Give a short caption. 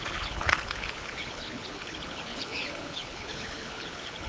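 Birds chirping and calling all around.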